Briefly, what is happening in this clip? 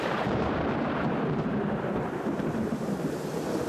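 Heavy downpour with long rolling thunder rumbling through it, in several swells.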